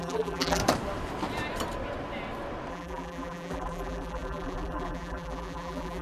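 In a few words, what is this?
ambience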